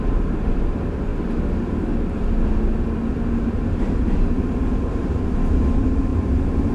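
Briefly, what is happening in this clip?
Inside an electric express train car as it pulls away from a station.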